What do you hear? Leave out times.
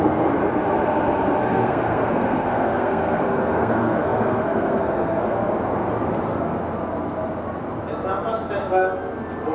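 Loud steady train and station noise from an E257 series 500 electric limited-express train standing at the platform.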